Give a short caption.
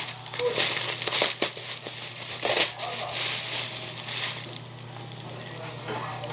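Thin black plastic bag wrapping crinkling and crackling in irregular bursts as it is handled and cut open with scissors.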